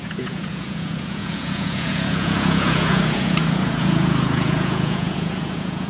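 A motor vehicle passing: a low engine hum that swells to its loudest around the middle and fades toward the end.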